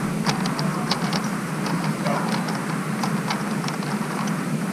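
Small, faint clicks and ticks of a screwdriver tightening a wire into the screw terminal block of a gate opener control board, with wires being handled, over a steady low hum.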